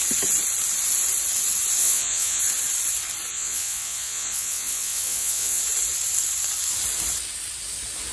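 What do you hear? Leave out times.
Beef steaks sizzling on a hot cast-iron grill plate.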